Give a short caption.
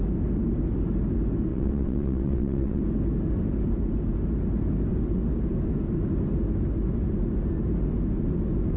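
Pratt & Whitney JT8D turbofan engines of a Boeing 737-200 running as the plane rolls along the runway, heard from inside the cabin as a loud, steady low rumble.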